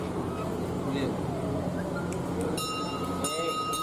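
Indistinct voices of several people talking at once over a steady low hum. A little before the end, a steady high-pitched tone sets in and holds.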